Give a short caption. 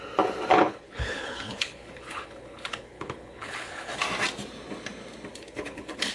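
Keyboard key switches being pressed by hand into a keyboard's plate: scattered plastic clicks and snaps with brief scraping and rubbing as the board is handled.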